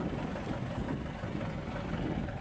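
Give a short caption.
IFA W50 truck's diesel engine idling steadily.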